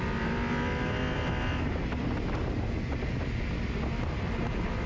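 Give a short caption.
Sport motorcycle engine heard from onboard on a race-track lap, its pitch climbing through the revs several times and easing back between, over a steady rush of wind.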